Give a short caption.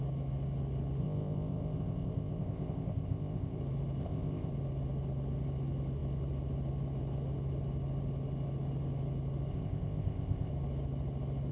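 Robinson R44 Raven II helicopter in cruise flight, heard from inside the cabin: the Lycoming six-cylinder engine and rotors make a loud, steady drone with a strong low hum.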